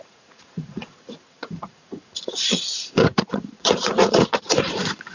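Paper and craft supplies handled on a work table: scattered light taps and clicks, a brief paper rustle, one sharp click a little after three seconds, then a run of rustling and tapping.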